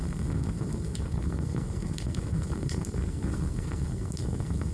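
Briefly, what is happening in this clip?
Wood fire burning in a fireplace: a steady low rumble of the flames with irregular sharp crackles and pops from the burning logs.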